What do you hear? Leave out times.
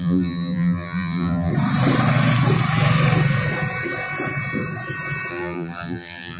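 Road traffic passing close by.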